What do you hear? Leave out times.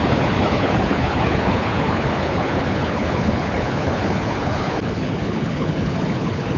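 A river full of water rushing steadily.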